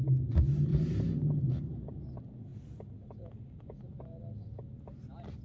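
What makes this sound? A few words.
car engine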